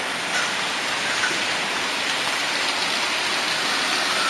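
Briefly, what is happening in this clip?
Model train rolling along the track: a steady hiss of small wheels on the rails, dotted with many light clicks.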